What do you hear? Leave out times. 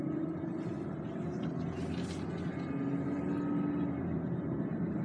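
A car driving, heard from inside the cabin: a steady hum of engine and road noise, with a few faint clicks.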